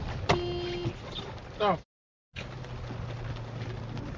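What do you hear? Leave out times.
Steady road and engine noise inside a moving car, recorded by a dash cam.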